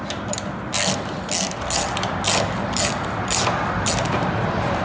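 Ratcheting screwdriver with a T30 bit clicking in short, uneven runs, about one or two clicks a second, as the lift-gate strut's upper mounting bolt is turned by hand. A faint steady hum lies underneath.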